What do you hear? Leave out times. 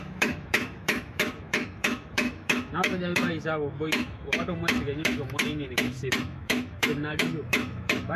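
A hammer tapping a piston through a ring compressor into the cylinder bore of a diesel engine block, during a rebuild.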